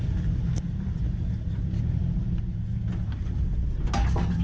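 Jeep Wrangler engine running low and steady as it crawls over rock, with a short clatter of clicks and scrapes about four seconds in.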